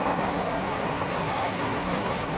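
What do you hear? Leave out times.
Steam-powered mill machinery running: a loud, steady rumble and clatter with steam hissing.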